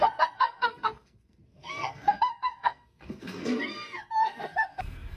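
A person laughing in quick bursts of short pulses, breaking off for a moment about one and a half seconds in and then laughing again. About five seconds in it gives way to a steady background hiss.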